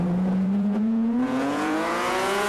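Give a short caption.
High-performance sports cars, among them a Corvette and a Dodge Viper, accelerating hard away one after another. Each engine rises steeply in pitch, drops back at each upshift and climbs again, several pulls in a row.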